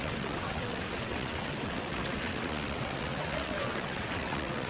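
Water-massage jets in a hydrotherapy pool churning the water, a steady bubbling, rushing water noise.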